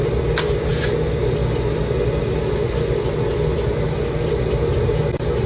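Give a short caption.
A steady low hum, with a few brief clicks scattered through it.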